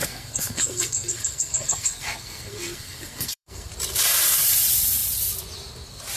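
Unhusked rice grain scooped from a sack with a small ceramic bowl and poured into a plastic basket: a dry rushing hiss of falling grain lasting about a second, then a shorter one. Before that, a bird chirps about eight times in quick succession.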